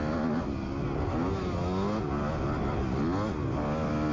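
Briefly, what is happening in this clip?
Yamaha YZ250F's four-stroke single-cylinder engine, heard on board as it is ridden hard, revving up and backing off again and again as the throttle is opened and closed.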